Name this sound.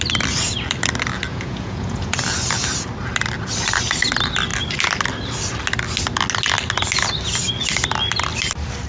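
spray can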